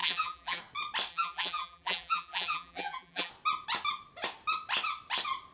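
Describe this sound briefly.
Squeaker inside a plush dog toy squeaking as a Jack Russell terrier bites and chews it.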